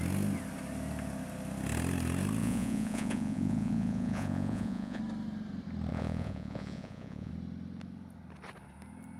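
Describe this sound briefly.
Jeep Wrangler YJ's 2.5-litre four-cylinder engine revving up and down repeatedly in short rises and falls under off-road load.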